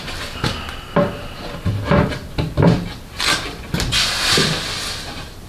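A plywood panel knocking against a plywood console as it is set in place for a test fit: about five sharp wooden knocks, then a short sliding rub near the end.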